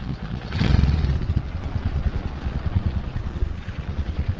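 Motorcycle engine running while riding, with wind rushing over the microphone; the sound swells briefly about a second in.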